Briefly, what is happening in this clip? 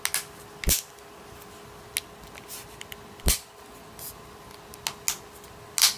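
Plastic clips of a Samsung Galaxy S4's rear frame snapping into place as it is pressed onto the phone: about ten sharp, short clicks at irregular intervals.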